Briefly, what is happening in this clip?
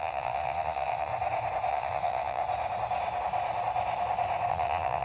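Model cab-forward steam locomotive from Broadway Limited Imports running with its onboard sound, a steady rushing steam sound over a low hum that grows gradually louder as the train approaches.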